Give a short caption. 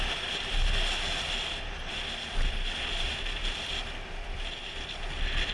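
Wind buffeting the microphone over the rumble and rattle of a Trek Remedy mountain bike rolling fast down a loose gravel and dirt trail. There are a few sharp thumps from bumps.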